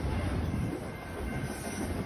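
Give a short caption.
Union Pacific freight train's double-stack container cars rolling past at a grade crossing: steady, loud rumble of steel wheels on the rail with clacking over the joints. A thin, steady high tone runs over the rumble.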